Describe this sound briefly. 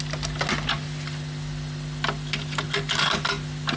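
Sharp mechanical clicks of a Grundig cassette deck's push-button transport keys being pressed and released, in irregular clusters of a dozen or more, over a steady low hum.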